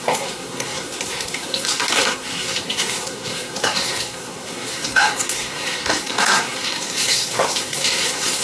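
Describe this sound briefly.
Wooden spatula scraping and tapping irregularly against a non-stick wok while stirring cumin seeds, chopped garlic, chilies and curry leaves frying in hot oil, with a steady sizzle underneath.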